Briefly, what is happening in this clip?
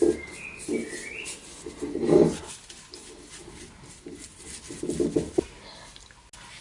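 Paintbrush bristles stroking a dark finish onto a wooden hammer handle, a quick run of soft brushing strokes. Later come a few soft knocks from handling.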